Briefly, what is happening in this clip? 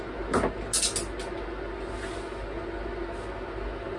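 A short burst of a man's voice from an inserted film clip.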